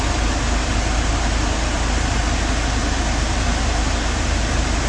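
Steady cabin noise inside a passenger van: a low rumble with an even hiss over it.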